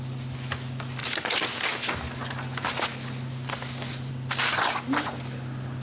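Sheets of paper being handled and turned near a microphone, rustling in short bursts about one, two and a half and four and a half seconds in, over a steady low hum.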